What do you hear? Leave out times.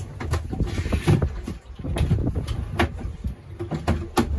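Wind buffeting the microphone on a small open boat, with irregular knocks and clatter as a herring net and gear are handled at the gunwale.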